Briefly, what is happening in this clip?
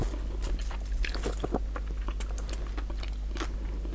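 People eating by hand: chewing and crunching food, with scattered clicks and smacks.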